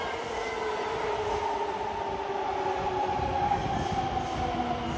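Madrid Metro train pulling into the station platform: wheels rumbling on the rails under a whine from the traction motors that slowly falls in pitch as the train slows.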